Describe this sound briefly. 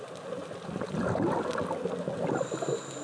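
Scuba diver breathing through a regulator underwater.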